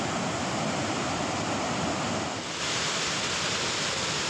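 Sutlej River floodwater rushing and churning through barrage gates, a loud, steady rush of water that turns brighter about three seconds in.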